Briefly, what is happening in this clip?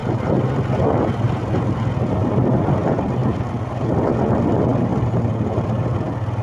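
Motorcycle engine running steadily while riding.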